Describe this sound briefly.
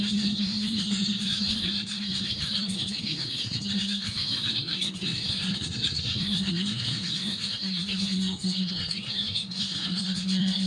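Birds chirping and calling continuously over a steady high-pitched chorus, with a low hum underneath that swells now and then.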